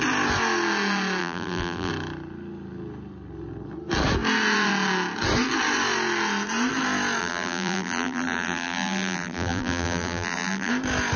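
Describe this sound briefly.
Pickup truck exhaust at high volume: a truck engine pulls hard with its pitch climbing as it accelerates.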